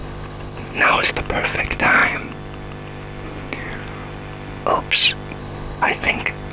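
A man whispering close to the ears of a 1974 AKG D99c binaural dummy-head microphone, ASMR-style, with small mouth clicks, in three short whispered phrases with pauses between. He moves around the head from one ear to the other, so the whisper shifts from side to side.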